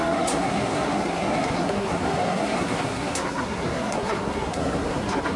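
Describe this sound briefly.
Subaru Impreza rally car's flat-four engine, heard from inside the cabin, driven hard and shifting up through the gears: its pitch climbs in each gear and drops at each shift. Sharp clicks and knocks run throughout.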